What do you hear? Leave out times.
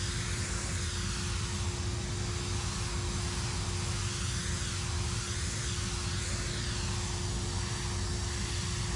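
Steam cleaner lance jetting high-temperature steam onto a concrete garden ball: a loud steady hiss over a low machine drone and a steady hum.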